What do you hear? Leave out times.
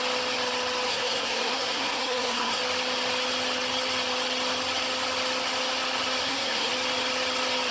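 Countertop blender running at a steady pitch, blending oat waffle batter.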